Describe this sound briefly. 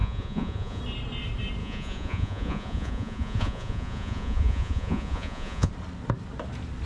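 Steady low rumble of background traffic.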